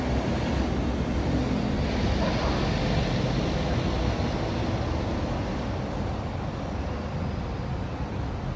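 Steady outdoor background noise: a low rumble with an even hiss over it, unchanging throughout.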